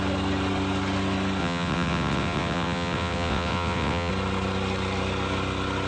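John Deere 5310 and Sonalika 750 tractor diesel engines running hard under heavy load as they pull against each other, chained together. The engine note stays steady and loud, with no change in revs.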